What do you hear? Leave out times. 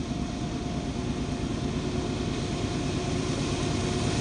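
Diesel freight locomotive working hard under load as it approaches, its engine growing steadily louder.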